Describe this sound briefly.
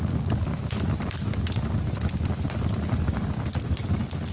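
Wood fire crackling: irregular sharp pops and snaps over a steady low rush.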